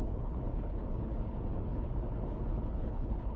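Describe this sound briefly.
Steady road and tyre noise with the engine of a car cruising at highway speed, heard from inside the car.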